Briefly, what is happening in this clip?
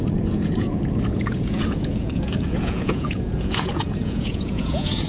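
A hand sloshing in shallow seawater and scooping small shellfish off the sandy bottom, over a steady low rumble. A few short splashes and clicks break through.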